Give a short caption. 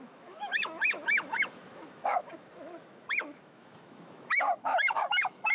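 A dog giving short, high-pitched yips that rise and fall in pitch, mostly in quick runs of two to six with brief pauses between.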